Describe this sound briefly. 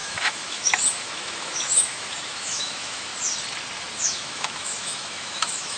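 Birds chirping, with a series of short, high notes that fall in pitch, over a faint outdoor hiss. Scattered light clicks and scrapes come from a metal slotted spoon stirring soup in a cast iron skillet.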